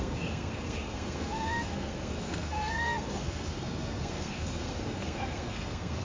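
Two short, slightly arching animal calls about a second apart, the second the louder, with a few faint higher chirps, over a steady low background rumble.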